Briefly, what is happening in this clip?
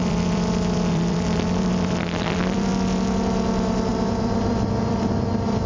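DJI Phantom 2 quadcopter's motors and propellers humming steadily in flight, heard from the drone's own camera.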